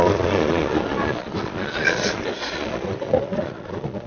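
A man's voice trailing off at the start, then faint handling sounds: light clicks and rustles of fresh herb leaves being folded by hand, over a steady low electrical hum.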